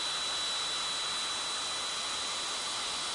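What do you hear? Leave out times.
CNC router spindle running at speed while its ball-end bit mills a sphere out of foam. It is a loud, steady high-pitched whine over a rushing hiss.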